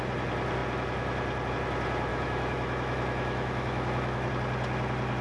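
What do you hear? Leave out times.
Caterpillar 3406 turbo diesel engine of a Rexworks Maxigrind 460G horizontal grinder running steadily under load.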